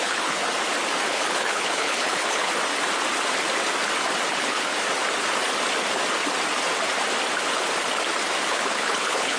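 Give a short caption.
Steady, even rushing of flowing water from a nature-sounds recording, unchanging throughout.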